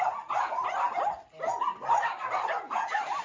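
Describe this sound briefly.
Several small dogs and puppies barking and yapping rapidly, many short yelps overlapping.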